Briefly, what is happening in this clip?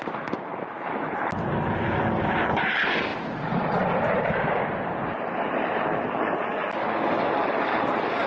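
Machine-gun fire in rapid bursts.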